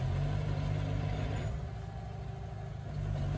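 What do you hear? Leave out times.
Diesel engines of a crawler bulldozer and a dump truck running, the engine note shifting in pitch as the machines work and easing off briefly a few times.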